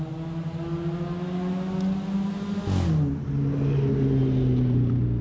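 A motor vehicle's engine accelerating: its pitch climbs steadily, drops abruptly about two and a half seconds in at a gear change, then holds steady at the lower pitch.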